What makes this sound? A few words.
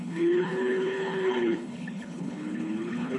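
calf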